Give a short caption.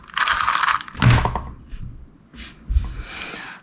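Dayan Tengyun M magnetic 2x2 speed cube being turned fast by hand: runs of rapid plastic clicking broken by short pauses, with a few dull thumps as it is handled.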